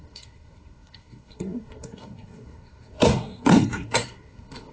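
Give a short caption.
A handheld stapler snapping staples through a 3D-printed plastic tablet mount into the wall.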